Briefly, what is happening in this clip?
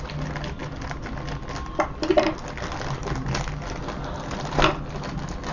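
Plastic courier mailer bag crinkling and rustling as hands handle it and tear it open, with a few sharper crackles along the way.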